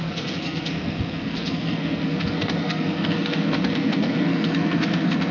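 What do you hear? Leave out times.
Ride-on miniature railway trains running past on the track, a steady rolling noise with many sharp wheel clicks over the rail joints, growing louder as the trains come closer.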